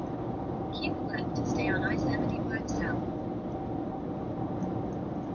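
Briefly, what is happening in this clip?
Steady road and engine noise inside a car cabin at highway speed, with a constant low hum.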